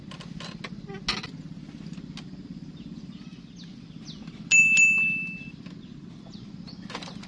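A fishing rod's bite indicator gives one sudden bright ding about five seconds in, ringing for about a second: a fish has taken the bait. Under it runs a steady low motor hum with scattered small clicks.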